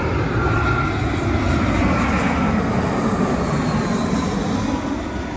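Jet airliner passing low overhead on landing approach: engine noise with whining tones that fall slowly in pitch as it goes by, growing fainter over the last couple of seconds.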